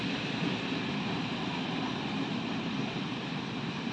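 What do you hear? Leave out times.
Freight train of cement hopper wagons, hauled by an ET22 electric locomotive, rolling past close by: a steady rumble and clatter of wheels on the rails.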